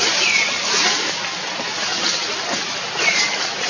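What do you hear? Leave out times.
A monkey chewing and handling soft, wet ripe mango: scattered small wet clicks and squelches.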